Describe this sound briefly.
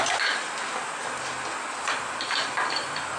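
Light clicks and taps of a motorcycle throttle-body assembly and its plastic wiring connector being handled and fitted.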